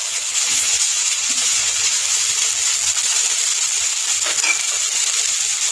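Sliced vegetables and sprouted mung beans sizzling steadily in a little hot sunflower oil in a nonstick wok.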